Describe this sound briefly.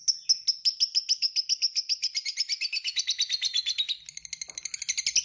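Fischer's lovebird giving its long 'ngekek' trill.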